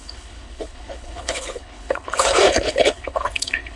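Close-up mouth sounds of a person sipping a drink through a straw and swallowing: faint wet clicks, busiest about two and a half seconds in.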